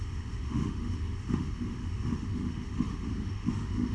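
Mother cat purring close to the microphone while being stroked: a steady low rumble that swells and eases about once a second.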